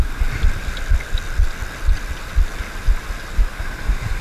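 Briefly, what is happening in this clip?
Irregular low thumps and rumble on a head-worn action camera's microphone, over a faint rush of river water.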